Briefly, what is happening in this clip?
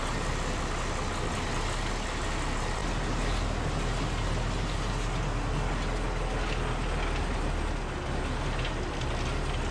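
John Deere tractor engine running steadily as it drives a Patz vertical TMR feed mixer, whose side conveyor is discharging feed into the bunk. The sound is a continuous low engine drone mixed with steady machine and feed noise.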